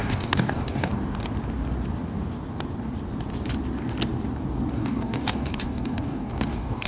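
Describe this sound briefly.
Foil seasoning sachet crinkling and crackling as it is torn open and shaken out over an instant noodle cup, in quick irregular clicks over a steady low background rumble.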